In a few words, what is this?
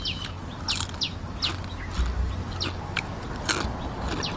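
bird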